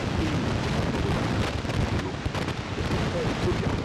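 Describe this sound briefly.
Loud, steady hiss and crackle of a badly degraded recording, with a voice talking faintly beneath it.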